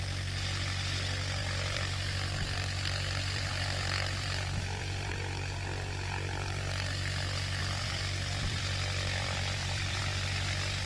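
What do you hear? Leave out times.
Aircraft piston engine on a propeller test stand, running steadily.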